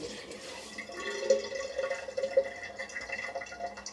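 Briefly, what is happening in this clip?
Bathroom tap running into a sink during face washing and teeth brushing.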